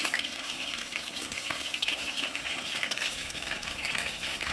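Batter-coated shrimp deep-frying in hot oil in a pan: a steady sizzle with a dense crackle of small pops.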